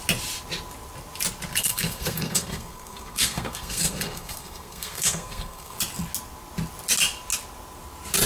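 Small phone parts and tools being handled: irregular sharp clicks and taps, several of them loud.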